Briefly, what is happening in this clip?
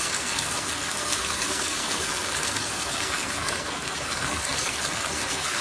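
Bathtub faucet running steadily, its stream splashing over a spinning bubble-bar spinner held under it and pouring into a foam-covered bath.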